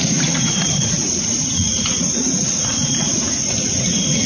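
Steady, high-pitched chorus of crickets and other insects, with a few short faint chirps over it.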